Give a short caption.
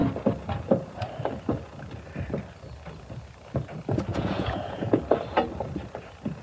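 Hands crumbling and pressing damp, dark casting sand into a small metal mould frame in a stainless steel tray: faint, irregular soft crunches and light taps.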